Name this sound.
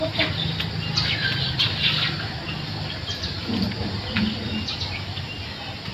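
bird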